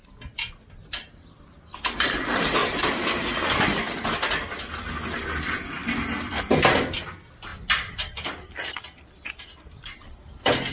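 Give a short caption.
Scattered footsteps and knocks around a steel cattle gate being worked open.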